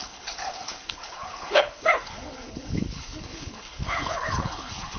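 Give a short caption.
A dog barking several times in short yaps, with a few dull thumps in between.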